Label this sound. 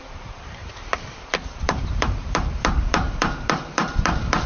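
hammer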